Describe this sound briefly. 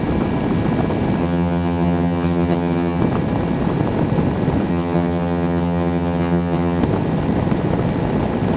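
Engine and pusher propeller of a microlight trike running steadily in cruise flight, mixed with rushing air, an unchanging drone with faint steady whining tones above it.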